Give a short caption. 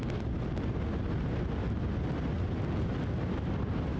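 Demolition implosion of a high-rise building: a rapid string of explosive charges cracking over a deep, loud rumble as the tower collapses.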